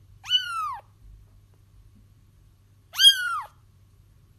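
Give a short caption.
Kittens crying for their mother.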